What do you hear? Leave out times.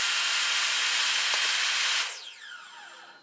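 DeWalt jobsite table saw ripping through a sheet of plywood.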